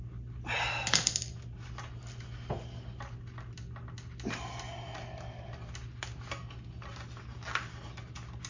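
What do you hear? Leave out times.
Scattered small clicks and scrapes of a tool tip and metal spade connectors being worked off a capacitor on a Harvest Right freeze dryer's relay board.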